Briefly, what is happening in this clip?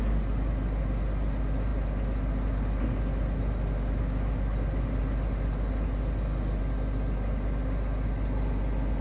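2005 Scania R truck's diesel engine running steadily, driving the hydraulics as its truck-mounted knuckle-boom loader crane unfolds and raises its boom, with a thin steady whine over the engine.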